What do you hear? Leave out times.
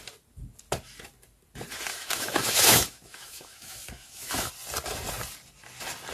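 A white paper pouch crinkling and rustling in the hands and being torn open, in irregular bursts.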